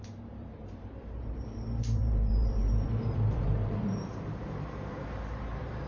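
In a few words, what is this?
pruning scissors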